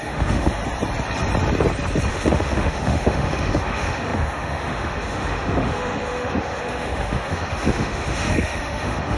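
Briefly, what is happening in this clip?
Wind buffeting the microphone over the steady running of truck-crane diesel engines hoisting a fishing boat.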